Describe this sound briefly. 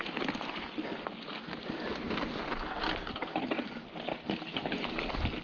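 Mountain bike rolling over a rough dirt trail: a steady noise of tyres on loose ground, broken by frequent short clicks and rattles from the bike.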